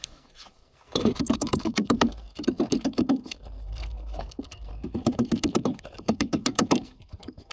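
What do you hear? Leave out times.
Pneumatic framing nailer driving nails into wood I-joists.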